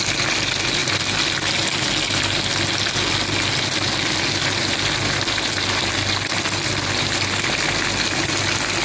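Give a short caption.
Chicken breast pieces frying in hot, bubbling oil: a steady sizzle dotted with constant small crackles.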